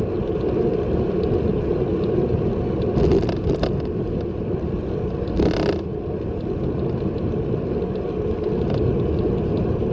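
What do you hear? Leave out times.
Steady wind rush on an action camera's microphone and tyre noise from a road bicycle ridden at about 25–29 km/h, with a few short rattles or clicks along the way.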